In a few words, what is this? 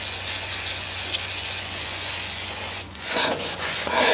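aerosol spray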